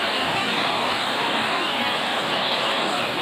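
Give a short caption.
Heavy rain falling steadily on leaves and a wet paved yard: a dense, even hiss with no let-up.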